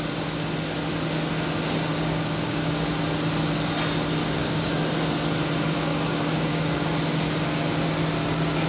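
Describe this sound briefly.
CNC wood-turning lathe running while it machines a wooden leg: a steady motor hum with a constant hiss of cutting. Several stretches of louder, higher hiss and a couple of sharp clicks come through it.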